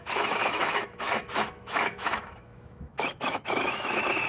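Cordless drill reaming out a slightly undersized bolt hole in a cast sway bar mount to take a half-inch bolt: the bit cuts the metal in rough, uneven bursts, then after a short pause the drill runs steadily with a whine.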